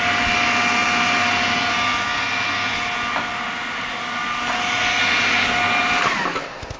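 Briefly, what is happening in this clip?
Electric food processor motor running steadily with a whine as it purées cooked spinach and cream.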